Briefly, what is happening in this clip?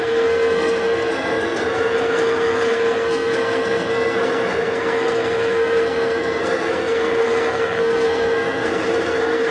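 Metal lathe running at a slowed spindle speed while a single-point tool cuts a deep 7-threads-per-inch thread in a steel bar: a steady machine noise with a constant whine. The speed was turned down to reduce tool chatter.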